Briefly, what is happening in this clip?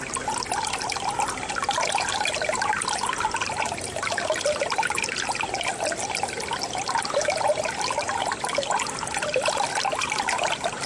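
Shallow stream of clear water babbling over rocks: a steady trickling, busy with many small bubbling notes.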